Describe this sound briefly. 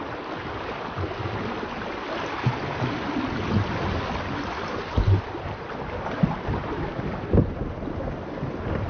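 Shallow river water rushing steadily over a riffle, with a few sharp knocks.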